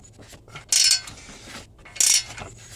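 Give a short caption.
Hand tools working on a stubborn locking axle nut.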